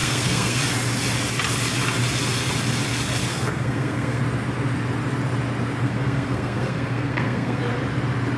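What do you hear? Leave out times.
Sliced potatoes and onions sizzling in a frying pan over a gas burner as they brown toward blackened edges, with a steady low hum underneath.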